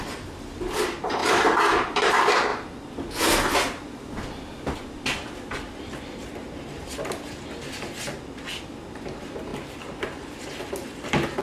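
Wire whisk clicking and scraping against a plastic mixing bowl while stirring a mustard mixture, in uneven bursts that are loudest about one and a half seconds in and again near the end.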